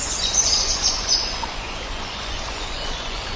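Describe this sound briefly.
Birds chirping and calling: many short, high-pitched calls scattered throughout, over a steady hiss of background noise.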